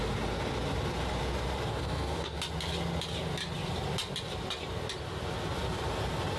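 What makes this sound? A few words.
wok spatula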